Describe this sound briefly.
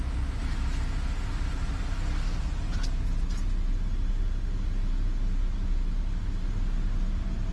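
Ford F250 pickup's engine idling steadily.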